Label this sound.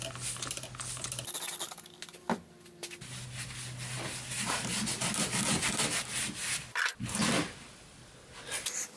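wire brush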